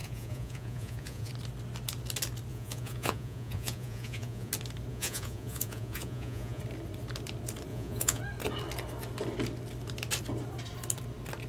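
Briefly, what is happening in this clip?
Trading cards being slid into plastic sleeves and rigid toploaders: scattered light plastic clicks and crinkling over a steady low hum.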